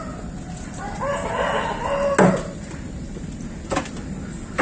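A rooster crowing faintly about one and a half seconds in. A single sharp smack comes just after it, the loudest sound here, followed by two fainter ones.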